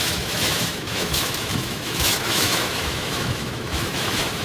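Torrential wind-driven rain lashing a car's windshield and body, heard from inside the car. It is a dense, loud hiss that swells and eases in gusts.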